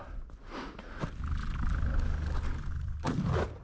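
Double-barrel shotgun fired at quail, a sharp blast about three seconds in followed by a second crack a moment later, after a few scuffs and knocks of movement over rocky, snowy ground.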